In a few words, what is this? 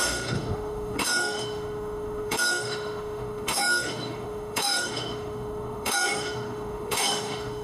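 crossing bell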